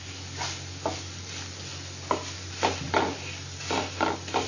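Crumbled khoya (mawa) sizzling as it roasts in a nonstick frying pan. A wooden spatula stirs it, making irregular sharp scrapes and taps against the pan that come more often in the second half. A low steady hum runs underneath.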